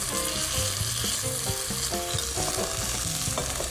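Fillet steaks sizzling steadily as they sear in a very hot oiled frying pan, with mushrooms frying in butter in a second pan. There is a sharp click about three and a half seconds in.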